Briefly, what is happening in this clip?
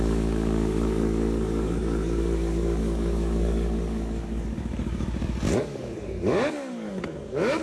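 Kawasaki Ninja H2's supercharged inline-four through a Vandemon aftermarket exhaust, started from cold.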